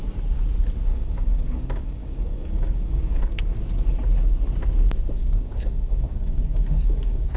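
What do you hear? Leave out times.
Suzuki Grand Vitara SUV driving slowly along a rough dirt trail.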